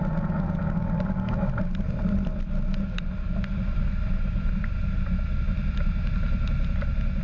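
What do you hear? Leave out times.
Quad bike engine running under load as it wades through a flooded stream, with water churning and splashing against the machine. Many sharp clicks are scattered through it.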